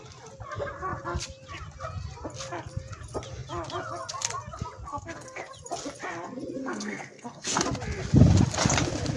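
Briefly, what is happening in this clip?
Domestic pigeons cooing and chickens clucking together in a mix of short calls, with a few louder, noisier bursts.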